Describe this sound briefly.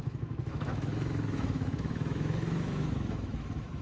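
Motorcycle engine running under a moving ride, with road and wind noise.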